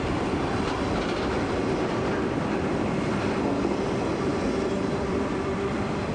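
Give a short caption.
Long freight train of autorack cars rolling past at speed: a steady, unbroken rumble of steel wheels on rail with clickety-clack over the rail joints.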